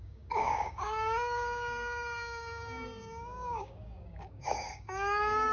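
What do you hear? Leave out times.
Infant crying in two long wails, each starting with a short, harsh, noisy gasp of breath in: inspiratory stridor from a narrowed larynx.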